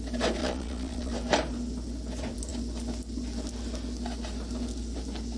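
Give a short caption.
Pancake batter sizzling in a nonstick frying pan, with a few light scrapes and taps as a plastic spatula is worked under a pancake that is slightly stuck. A faint steady hum runs beneath.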